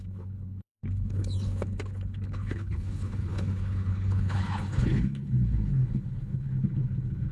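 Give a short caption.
Car engine running, heard from inside the cabin.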